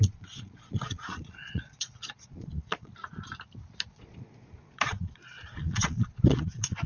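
Knife blade and fork clicking and scraping against a plastic cutting board while grilled beef is sliced, with many sharp, irregular clicks.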